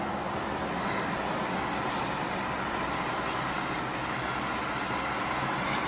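Steady road and engine noise inside the cabin of a moving vehicle driving in highway traffic.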